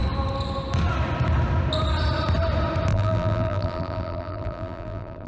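Basketball bouncing on a hardwood gym floor during dribbling, a run of low thuds, with several steady held tones behind it.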